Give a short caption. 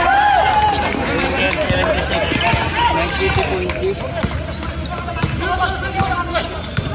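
A basketball being dribbled and bounced on an outdoor concrete court, short repeated thuds.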